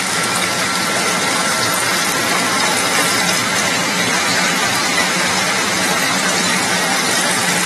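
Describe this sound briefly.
Steady rainwater falling and running, an even hiss with no distinct drips or splashes.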